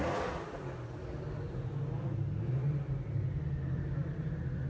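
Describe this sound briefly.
Koenigsegg Agera RS Naraya's twin-turbo V8 idling with a steady low note, revved in short sharp blips.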